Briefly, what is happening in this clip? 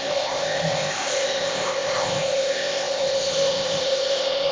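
Lathe machining metal: a steady whine from the cut, wavering slightly, over a running-machine hiss, with a few sharp metallic clinks.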